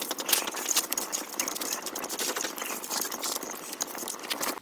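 Wood fire crackling and popping while a chicken's feathers and skin are singed over the open flames. A low rumble comes in near the end.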